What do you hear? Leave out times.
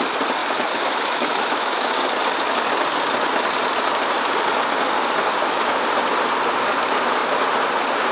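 G scale live steam locomotive running along the track with its train of cars, making a steady rushing noise.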